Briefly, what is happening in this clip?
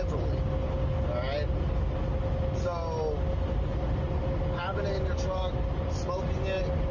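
Semi truck cab at highway speed: a steady low engine and road rumble, with a steady tone running under it. A man's voice talks over it at intervals.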